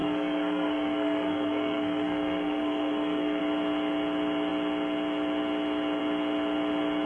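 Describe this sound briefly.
Steady electrical hum on an old radio-link recording: a fixed low tone with higher overtones over a bed of hiss, holding unchanged.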